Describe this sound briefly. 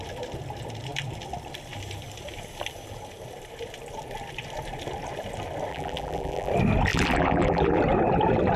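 A scuba diver breathing through a regulator.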